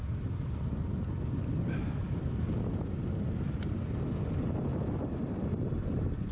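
Steady low rumble of a snowmobile running, with wind buffeting the microphone. There is a single sharp click a little before the midpoint.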